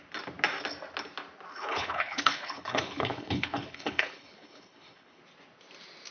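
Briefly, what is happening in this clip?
Clicks, taps and rustling of a plastic brake-light housing being handled while a stick-on seal is pressed onto it.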